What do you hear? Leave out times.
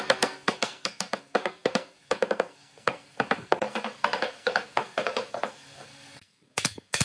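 Rapid series of sharp taps and knocks on wood, as in hammer or mallet work on pallet boards.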